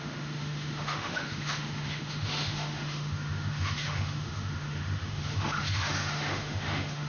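Tap water splashing into a bathroom sink as someone rinses at it, in uneven splashes, the loudest about five and a half seconds in, over a steady low hum.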